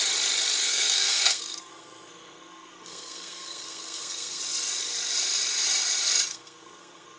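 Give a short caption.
Half-inch gouge cutting wood spinning on a lathe.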